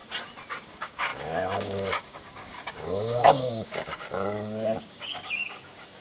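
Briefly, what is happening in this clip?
Dog giving many short, high, falling yelps and whines.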